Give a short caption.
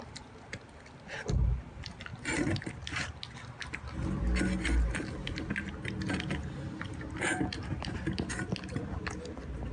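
Boston Terrier puppy chewing and crunching food from a stainless steel bowl, with many irregular short clicks and crackles.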